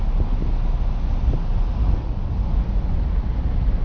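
Wind buffeting the camera microphone while riding in a moving vehicle, a loud steady low rumble with road and engine noise beneath it.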